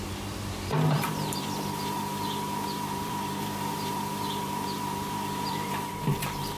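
Record player being readied to play: a sharp click about half a second in, after which a steady low hum and a faint higher tone run on, and a soft thump near the end as the stylus is set down on the vinyl record.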